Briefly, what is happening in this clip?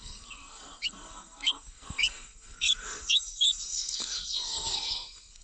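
Chicks peeping: short, sharp, high cheeps coming in quick runs, with longer stretches of softer chirping in between.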